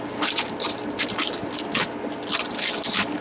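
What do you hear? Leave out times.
Plastic packaging crinkling and rustling as a wrapped item is handled, in repeated short bursts.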